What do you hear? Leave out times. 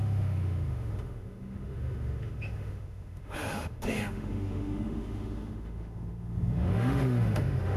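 Motorcycle engine running under way.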